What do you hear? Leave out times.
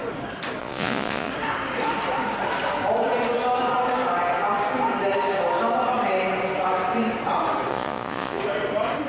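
Voices in a large, echoing rink hall, from spectators or a public-address announcer, with many short sharp clicks scattered through.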